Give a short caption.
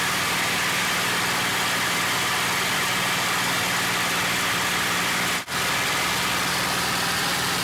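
P-51D Mustang's Packard Merlin V-12 engine and propeller in flight, heard from inside the cockpit as a loud, steady drone under heavy wind hiss.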